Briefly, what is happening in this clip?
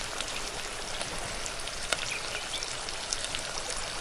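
Chopped onions sizzling and crackling in hot oil in a small metal pan, a steady hiss with many fine pops.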